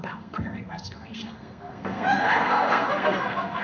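An audience laughing, breaking out about halfway through.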